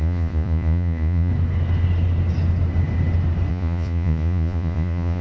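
Steady low rumble of an N700A Shinkansen running at speed, heard from inside the passenger cabin. A faint thin high tone sits over it in the first half.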